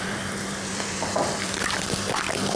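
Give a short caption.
Minced meat, onion and carrots frying in a pan with a steady sizzle.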